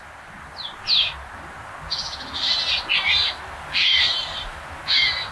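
Small birds chirping outdoors: a few short falling chirps, then several quick chattering phrases.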